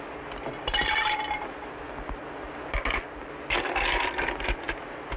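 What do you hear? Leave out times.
Ice and a spoon clinking in drinking glasses as drinks are mixed.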